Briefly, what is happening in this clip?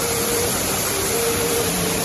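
Fountain water sheeting down from tall columns and splashing into a pool: a steady, unbroken rushing.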